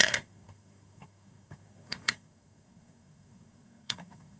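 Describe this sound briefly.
Wooden marble automaton running.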